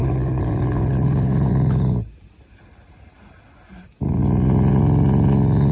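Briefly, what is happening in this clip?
Black Shiba Inu growling as its muzzle is stroked.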